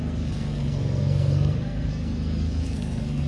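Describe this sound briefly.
A steady low rumble, engine-like, rises and falls slightly throughout.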